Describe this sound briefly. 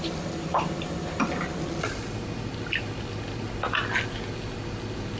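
Metal spoon clinking lightly against a small glass bowl, a scattering of single sharp taps, as cornstarch is stirred into a thin soy-vinegar sauce.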